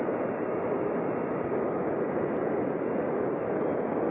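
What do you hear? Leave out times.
Airbus A319 jet engines running, heard from across the airfield.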